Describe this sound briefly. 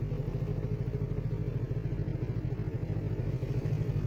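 Motorcycle engine running steadily while being ridden, with a fast, even pulse from its firing.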